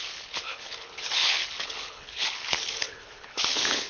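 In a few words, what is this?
footsteps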